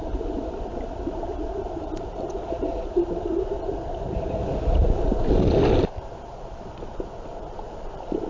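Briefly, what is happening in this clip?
Muffled underwater ambience picked up by a submerged camera: low, uneven rumbling of moving water and surge.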